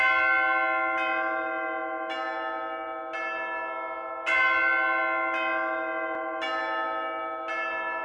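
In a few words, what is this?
bell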